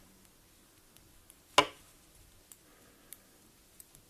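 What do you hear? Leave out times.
Metal double-pointed knitting needles ticking lightly against each other as stitches are knitted.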